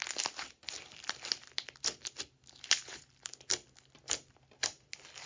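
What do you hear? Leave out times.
Hands squeezing, pressing and folding glossy slime: sticky crackling and popping as air trapped in the slime is squeezed out.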